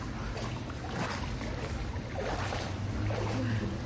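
Pool water lapping and sloshing at the edge close by, over a steady low hum, with faint voices in the background.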